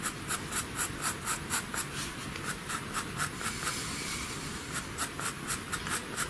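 Faber-Castell Pitt pastel pencil scratching on pastel paper in short, quick hatching strokes, about four a second, with a brief pause a little past halfway, as the artist builds up dark tone in the fur.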